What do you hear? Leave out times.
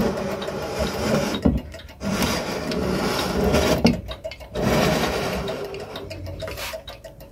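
Gustav Becker P42 clock movement ticking as it runs.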